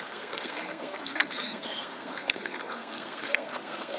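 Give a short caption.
Stand-up paddleboard paddling on calm seawater: irregular paddle strokes splashing and dripping, with water trickling and lapping at the board.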